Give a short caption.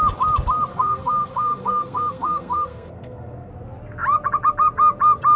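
Zebra dove (perkutut) calling.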